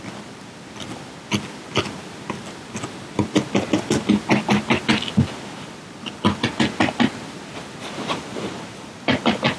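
Felting needle stabbing repeatedly through wool into a foam felting block, in three runs of quick taps about six a second, with pauses between.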